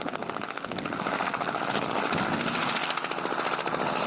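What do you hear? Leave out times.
Rally cars (Citroën C3 Rally2 and Renault Clio Rally5) driven at full speed on a gravel stage, engines revving hard and dropping through quick gear changes.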